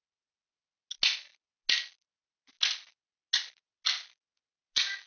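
Black woodpecker chiselling at tree bark with its bill: six loud, separate pecks at irregular intervals of roughly a second, not a drumming roll.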